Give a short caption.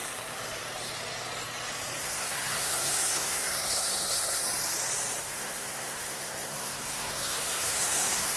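Pressure washer spraying detergent through a foam lance: a loud, steady hiss of spray with the machine's motor humming underneath. The hiss shifts as the spray sweeps across the surfaces.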